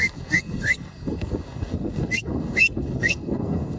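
A person whistling to drive cattle: short, breathy, rising whistles, three in quick succession and then three more about two seconds later. Under them runs a steady rustle of wind and grass.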